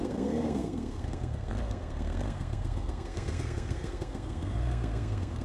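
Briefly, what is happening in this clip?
Off-road dirt bike engines running, one revved up and down in repeated rising and falling blips over a steady low engine note.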